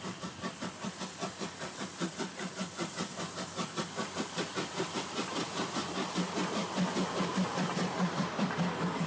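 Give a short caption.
Japanese C11 steam tank locomotive C11 123 working a train with rhythmic exhaust chuffs.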